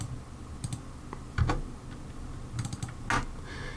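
A few faint clicks from working a computer, with one sharper click about three seconds in.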